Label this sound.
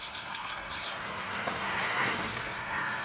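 bicycles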